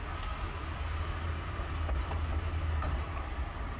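Low, steady rumble of an idling vehicle engine heard inside a van's cabin, with a few faint clicks.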